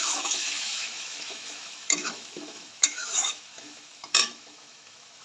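Ginger-garlic-chilli paste frying in hot oil in a steel kadhai. The sizzle is loud at first and dies away steadily. A wooden spatula stirs and scrapes across the pan three times.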